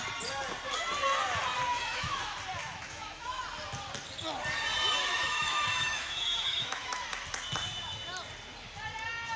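Indoor volleyball rally on a hardwood gym court: sharp ball contacts and thuds, with players calling and spectators shouting and cheering as the point is won.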